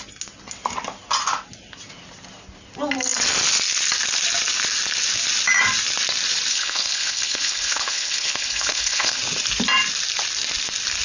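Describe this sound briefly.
Cut new potatoes frying in hot oil in an aluminium wok.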